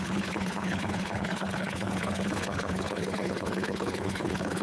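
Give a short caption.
Honda Tiger single-cylinder engine, freshly rebuilt and bored out to 270cc and still being broken in, idling steadily through an open aftermarket exhaust with a dense, rapid beat.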